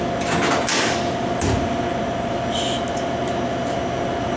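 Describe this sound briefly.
Sharp clicks and light knocks in small clusters.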